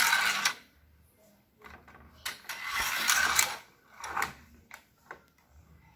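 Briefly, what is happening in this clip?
Hard plastic toy parts handled on a tabletop: scattered clicks and knocks.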